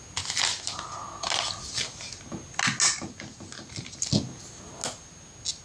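Close handling noises from hands working at a fly-tying bench: scattered clicks, taps and rustles, the sharpest about two and a half seconds in and another about four and a half seconds in.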